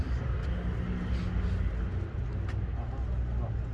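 A motor vehicle's engine idling, a steady low hum.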